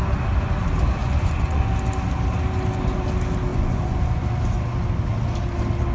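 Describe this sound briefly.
Steady low road rumble of a vehicle driving at speed, heard from inside the cabin, with a faint steady hum above it.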